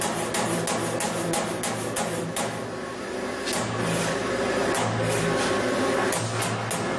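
Euromac ZX CNC turret punch press punching sheet steel: sharp punch strikes about three a second over a steady machine hum, stopping for about a second partway through, then two single strikes and another quick run near the end.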